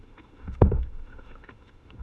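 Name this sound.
kayak paddle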